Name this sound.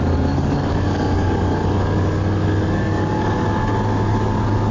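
aircraft engine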